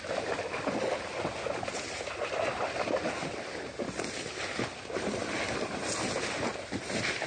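Tall grass and reed stems rustling and brushing as someone pushes through the creek-bank vegetation, with irregular crackles and steps; the rustling grows louder in several bursts during the second half.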